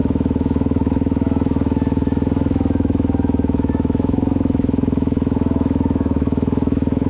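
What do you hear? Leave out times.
Dirt bike engine running steadily while riding along, its note holding nearly constant throughout.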